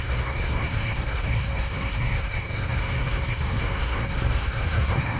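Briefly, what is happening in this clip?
Steady insect chorus: a continuous high, rapidly pulsing trill of crickets, unbroken and even, over a faint low background rumble.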